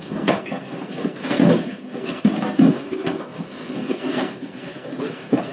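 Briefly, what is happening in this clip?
Cardboard shipping box being cut open and handled: irregular scrapes, rustles and taps on the cardboard.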